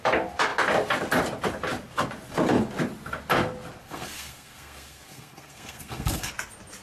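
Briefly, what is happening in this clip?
Plastic lint-trap cover of an Electrolux dryer knocking and clattering as it is fitted back into its housing at the drum opening.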